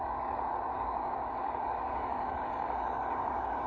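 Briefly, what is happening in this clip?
Simulated V8 engine sound from the sound module of a 1:12-scale Cross RC ZIL-131 model truck, played through its small speaker and running steadily with little deep bass.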